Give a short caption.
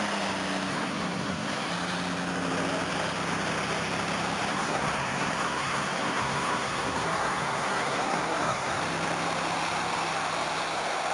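Car engines revving as the cars skid on snow.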